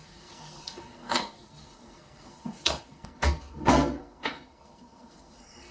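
A string of sharp knocks and thuds, about five or six in all, the two loudest close together about three and a half and four seconds in, each carrying a low thud.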